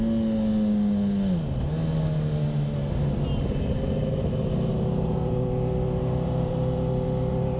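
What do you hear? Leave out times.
Sport motorcycle engine pulling away under acceleration.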